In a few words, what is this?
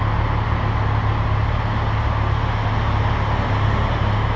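motorcycle engine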